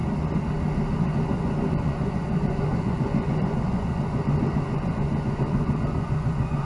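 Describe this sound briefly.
Running noise of an electric train heard from inside the passenger car: a steady rumble of wheels on rail under a constant low drone.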